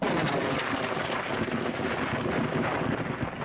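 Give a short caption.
A close lightning strike on a wind turbine blade: a sudden sharp crack.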